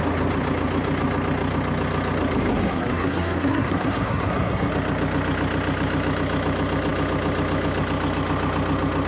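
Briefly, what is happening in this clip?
Kubota compact tractor's diesel engine idling steadily, with a few brief changes in its note.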